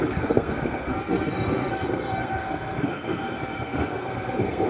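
Steady mechanical drone with a constant hum over a low rumble, like large engines or machinery running.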